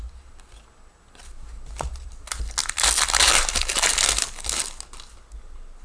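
Foil pack of hockey trading cards torn open by hand, the wrapper crinkling: a loud tearing rush about two and a half seconds in that lasts about two seconds, after a few light clicks.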